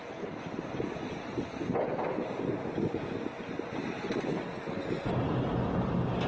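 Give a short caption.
Wind buffeting the microphone: a steady rushing noise broken by irregular gusty thumps.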